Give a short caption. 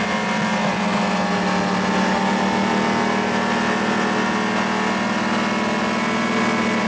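Sport motorcycle engine heard from on board, running at fairly steady riding revs with its pitch easing off and picking up again a few times, over steady wind rush.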